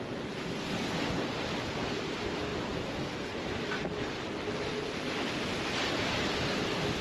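Rushing water along the hull and wind buffeting the microphone aboard an IMOCA 60 racing yacht sailing fast through open sea. A faint steady hum comes and goes.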